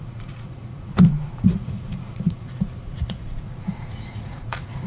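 Trading cards and plastic card sleeves being handled and sorted: a sharp tap about a second in, a softer one just after, and a few light clicks near the end, over a faint low hum.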